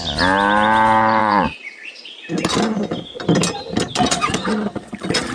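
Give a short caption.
A cow mooing.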